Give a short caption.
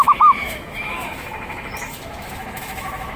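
Zebra dove cooing.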